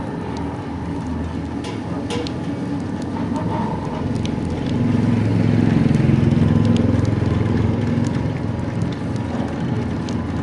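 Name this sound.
motor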